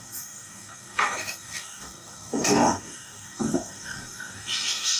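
A ladle scraping and knocking against a metal cooking pot as chopped ridge gourd is stirred. There are a few separate clatters, the loudest about two and a half seconds in.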